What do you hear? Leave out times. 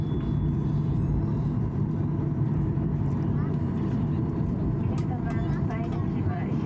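Cabin noise of a Boeing 737-800 taxiing after landing: the steady hum of its CFM56-7B turbofans at idle, with several constant tones. Faint passenger voices come through now and then.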